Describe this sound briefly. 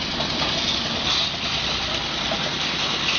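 Engine-driven concrete mixer running steadily at a construction site's lift tower, its engine and turning drum making a constant mechanical din.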